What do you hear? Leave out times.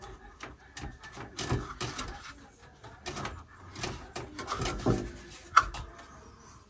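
Hands rubbing and knocking against the stainless steel drum and parts inside a Bosch tumble dryer: irregular scrapes and soft clicks.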